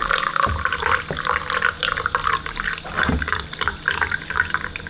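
Monster Ultra, a carbonated energy drink, pouring from a can into a glass: a stream of liquid with a dense crackle of fizzing bubbles that slowly gets fainter toward the end.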